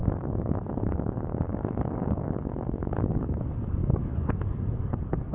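Wind buffeting the microphone of a camera held at the open window of a moving car, in irregular loud gusts over the low rumble of the car on the road. It cuts off sharply at the very end.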